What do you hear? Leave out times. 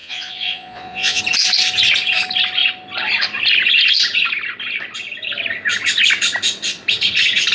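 Budgerigars chattering: a dense, nearly unbroken stream of quick, high chirps and warbles.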